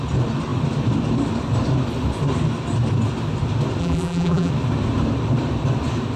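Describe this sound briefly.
Passenger train coach rolling slowly out of a station, heard from the open doorway: a steady low rumble with a few sharp clacks as the wheels pass over rail joints.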